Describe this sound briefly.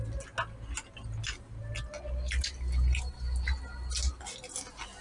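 Eating at a table: many light clicks and taps of chopsticks against disposable plastic takeout bowls, over low thuds from the table.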